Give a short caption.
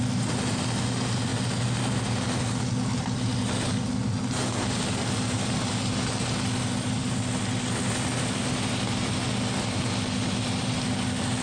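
Strips of bacon sizzling on a preheated cast iron griddle insert in a Yoder YS640s pellet grill: a steady frying hiss.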